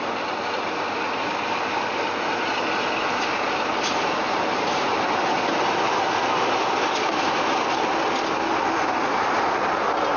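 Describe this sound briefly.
British Rail Class 47 diesel locomotive's Sulzer twin-bank engine running as it pulls a train of coaches out of the station. It grows louder as it approaches and passes close by.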